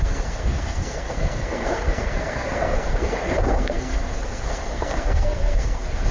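Gentle wavelets lapping on a sandy shore, with low wind rumble on the action-camera microphone.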